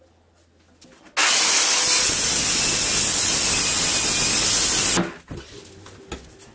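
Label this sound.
circular saw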